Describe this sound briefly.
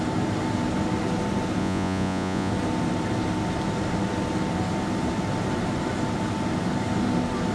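Boeing 767-200ER jet engines running at idle thrust during taxi, heard inside the cabin: a steady rushing hum with a few faint steady whining tones over it and no change in power.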